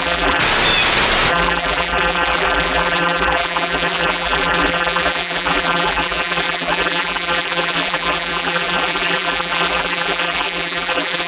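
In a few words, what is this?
rain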